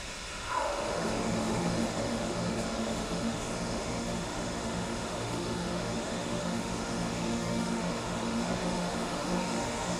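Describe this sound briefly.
Propeller engines of twin-engine turboprop floatplanes taxiing on the water: a steady drone with a low hum.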